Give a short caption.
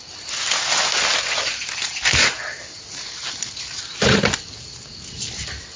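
Hand rustling and crackling among radish leaves, loose soil and plastic mulch as a pulled radish's hole is filled in.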